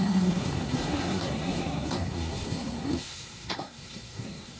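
Egg, bean sprouts and vegetables sizzling in a hot wok over a gas flame while a metal ladle stirs and tosses them. There are two sharp clanks of the ladle on the wok, about two seconds in and again near four seconds. The sizzle drops off after about three seconds.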